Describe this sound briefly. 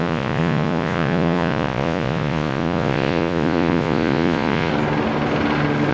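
Steady engine and vehicle rumble under a wash of noise.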